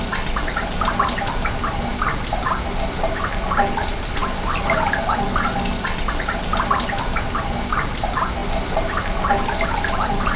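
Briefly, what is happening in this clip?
Sewage water running through pipes: a steady rushing flow laced with many quick bubbling blips.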